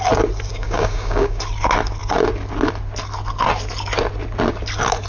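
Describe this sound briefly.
Crushed ice being bitten and chewed close to the microphone.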